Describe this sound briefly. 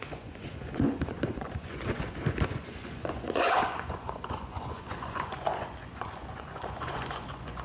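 Rubbery zippered coin purse being handled.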